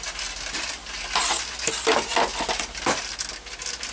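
Handling noise: rustling with a few sharp knocks and clatters, the loudest about two and three seconds in, as a foam RC flying wing is laid down on a cluttered workbench.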